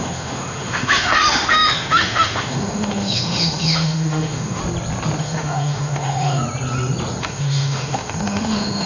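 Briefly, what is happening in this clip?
Hornbills calling in loud bursts of rapid notes.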